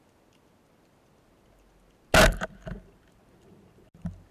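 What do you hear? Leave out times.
Band-powered speargun fired underwater.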